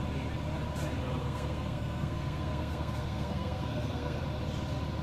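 A steady low machinery drone with a faint even hum above it, and a couple of light clicks about a second in.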